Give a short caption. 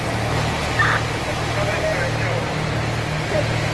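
A fire engine's engine running steadily with a low, evenly pulsing drone as it pumps water to the hose lines, under faint scattered voices.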